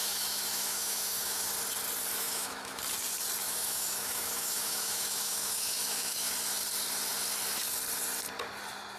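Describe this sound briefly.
280-grit sandpaper held against a walnut handle spinning on a wood lathe.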